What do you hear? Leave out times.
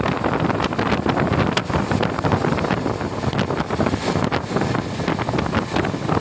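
Steady wind rushing over the microphone of a Yezdi Adventure motorcycle ridden at about 50–80 km/h on a wet road, with engine and tyre noise blended underneath.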